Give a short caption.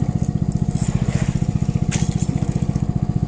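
A small engine aboard a fishing boat running steadily with a rapid, even chugging.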